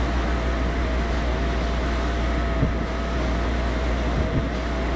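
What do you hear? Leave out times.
Sandblasting in a blast cabinet: a steady hiss of compressed air and abrasive from the blast gun striking a metal waffle-maker part, over a low hum.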